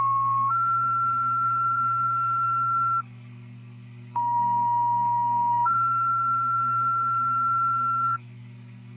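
Two-tone sequential fire dispatch pager tones over a radio, paging two fire stations: a tone steps up to a longer, higher tone, then after about a second's pause a second pair, a lower tone stepping up to a long higher one. A steady low hum runs underneath.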